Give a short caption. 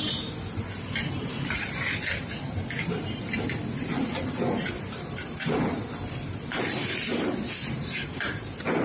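A spatula scraping under and lifting cut pieces of steamed vadi off a stainless steel plate, with scattered light clicks and scrapes of the spatula on steel.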